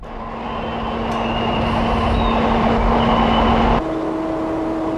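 Steady engine and traffic noise with a constant low hum, which changes to a slightly higher hum about four seconds in.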